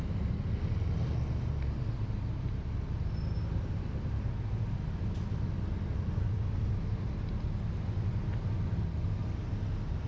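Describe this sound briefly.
Sports car engines idling with a steady low hum.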